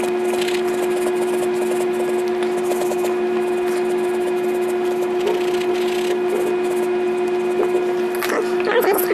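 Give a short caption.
A faint steady hum with a handful of short squeaks and small handling noises from painting tools and gloved hands at work.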